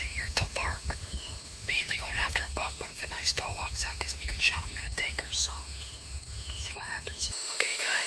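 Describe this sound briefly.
A person whispering in short, breathy phrases, with a steady high-pitched insect trill underneath.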